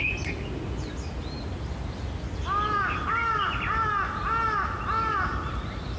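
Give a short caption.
Small songbirds singing, with several phrases of quickly repeated arching whistled notes.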